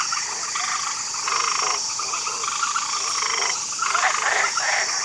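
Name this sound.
frogs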